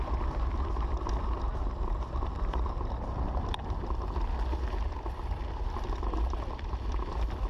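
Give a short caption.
Wind buffeting a handlebar-mounted camera's microphone over the steady rumble and crunch of mountain-bike tyres rolling on a gravel road, with scattered small ticks of grit.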